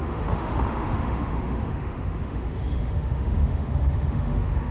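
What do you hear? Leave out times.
Road traffic on a city street: a steady rumble of cars and other vehicles passing.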